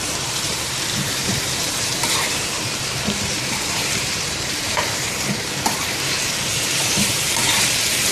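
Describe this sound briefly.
Pieces of beef liver with peppers, garlic, vinegar and lemon juice sizzling in a hot pan.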